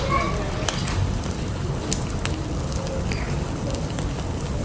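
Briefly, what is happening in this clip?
Potato-and-egg omelette frying in a non-stick pan: a faint sizzle with scattered small pops and crackles as the underside cooks.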